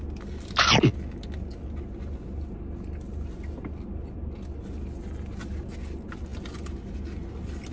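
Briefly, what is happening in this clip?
A person biting into and chewing a hamburger, with faint wet clicks of chewing over a steady low hum.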